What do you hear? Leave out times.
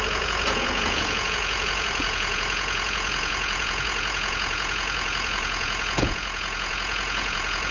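Ford 6.0 Power Stroke V8 turbodiesel in a 2005 Excursion.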